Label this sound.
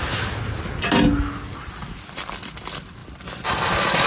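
aluminium foil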